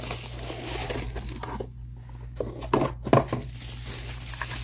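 Packaging crinkling and rustling as a small organizer box is handled and unwrapped, with a few sharp clicks and knocks about three seconds in.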